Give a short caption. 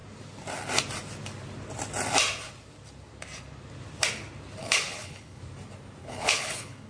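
Kitchen knife chopping a red onion on a plate.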